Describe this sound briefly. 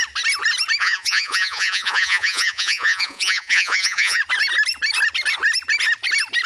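A flock of birds calling, many high honking and chattering calls overlapping without a pause.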